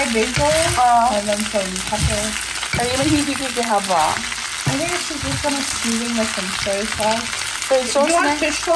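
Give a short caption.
Rice noodles, ground pork and basil sizzling in a hot nonstick wok while a wooden spatula stirs and tosses them. Short wavering pitched sounds come and go over the sizzle.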